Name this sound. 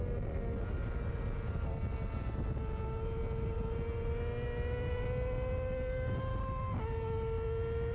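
motorcycle engine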